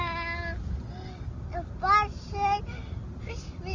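A young child singing: one held note at the start, then a few short notes. A steady low road rumble from inside the moving car runs underneath.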